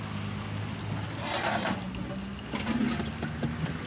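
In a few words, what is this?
ice shaver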